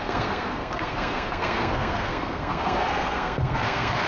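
Ice hockey rink noise during play: a steady hiss of skates on ice with scattered clicks and knocks of sticks and pucks, the sharpest knock about three and a half seconds in.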